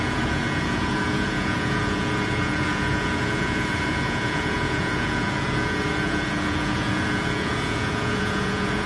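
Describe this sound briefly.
Wide-belt sanding machine running steadily as stainless steel fence panels are fed through on its conveyor: a constant machine drone with several held whining tones.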